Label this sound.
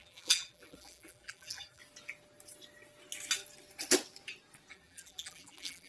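cutlery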